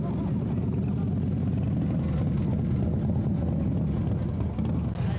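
A motorcycle engine running steadily at idle close by, a loud low-pitched sound with fast uneven firing pulses.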